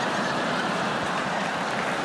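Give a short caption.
Live theatre audience laughing and applauding steadily after a punchline.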